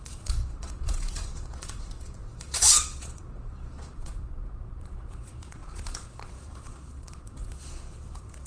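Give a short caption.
Trading-card packaging being handled.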